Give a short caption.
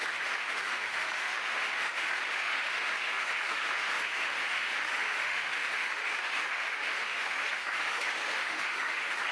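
Audience applauding, a dense steady clapping that starts at once and holds throughout.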